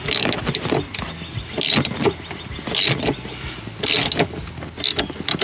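Hand ratchet clicking in short runs, about once a second, on the return strokes as it backs out a Torx Plus T45 seatbelt-bracket bolt.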